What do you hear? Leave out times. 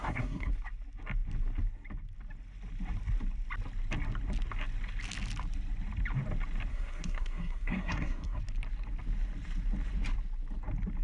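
A Musto Skiff sailing dinghy under way in a blow: wind buffets the onboard camera's microphone with a heavy rumble, while water rushes and splashes along the hull. Short knocks and splashes come through as the boat is tacked.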